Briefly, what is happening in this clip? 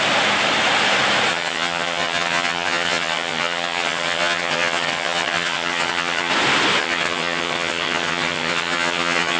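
Steady, even rushing noise with no rhythm or change.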